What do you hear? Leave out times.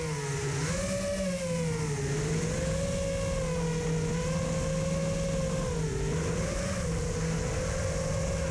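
An FPV freestyle quadcopter's brushless motors and propellers whine, the pitch rising and falling without pause as the throttle changes. Heard from the camera mounted on the quad.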